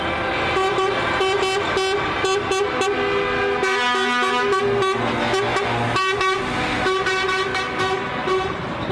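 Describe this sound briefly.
Trucks driving past, sounding their horns in long held tones.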